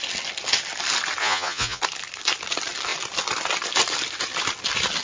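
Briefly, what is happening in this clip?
Small clear plastic bags of square diamond-painting drills crinkling as they are handled and sorted.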